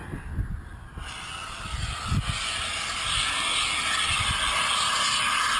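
Compressed gas hissing steadily out of a cylinder rack's hose into a weather balloon as it is inflated. The hiss builds up about halfway in and then holds steady, over low rumbling wind on the microphone.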